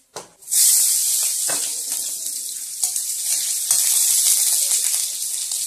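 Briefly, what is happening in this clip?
Onions and meat pieces frying in hot oil in a steel kadai, sizzling steadily, with the steel ladle scraping and clinking against the pan as it stirs.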